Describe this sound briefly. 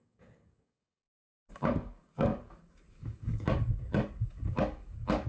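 Hand-tool work on a building site.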